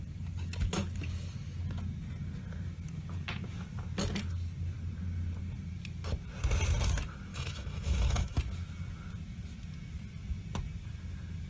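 Craft knife scraping and prising thin matchstick strips away from dried filler: scattered sharp clicks and snaps, with two short scraping rasps a little past the middle.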